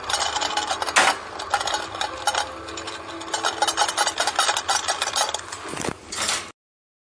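A cockatoo's beak grinding and clicking against a metal wing-nut bolt on its cage's bowl holder: rapid, dense scraping clicks with one sharper knock about a second in. The sound cuts off suddenly about a second before the end.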